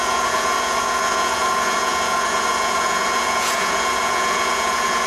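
KitchenAid tilt-head stand mixer running steadily, its motor humming evenly as the beater mixes banana bread batter in the steel bowl.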